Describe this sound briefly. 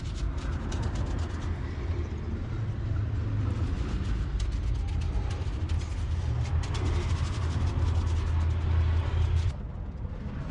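A brush dabs and scrubs black rubber repair solution onto the rubber of a truck tyre, with many small sticky clicks and rubbing.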